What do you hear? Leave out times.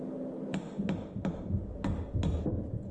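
A small hammer rapping the side of a wooden sand-casting flask.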